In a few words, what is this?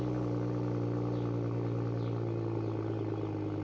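car engine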